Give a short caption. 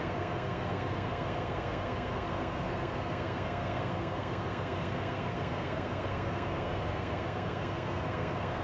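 Steady, loud drone of a ship's engine-room machinery: a dense low rumble with a couple of steady whining tones above it, unchanging throughout.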